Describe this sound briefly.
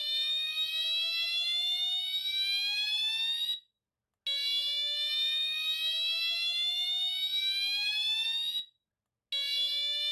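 Siemens UMMT-MCS multi-tone fire alarm horn strobe sounding its slow whoop tone.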